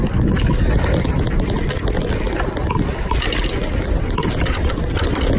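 Wind buffeting the microphone and the low rumble of a bicycle rolling along a street, with scattered sharp clicks and rattles.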